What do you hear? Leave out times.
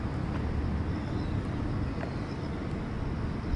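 Outdoor city ambience: a steady low rumble of distant road traffic, with insects chirping in a high, pulsing band.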